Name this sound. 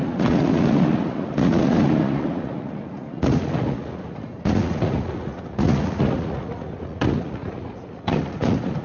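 fireworks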